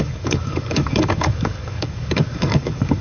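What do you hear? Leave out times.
Irregular small clicks and taps of a hand tool driving in small screws that hold a heater control cable.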